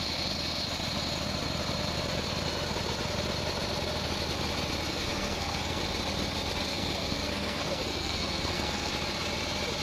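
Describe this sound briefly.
Band sawmill running steadily, its blade sawing a teak log into boards.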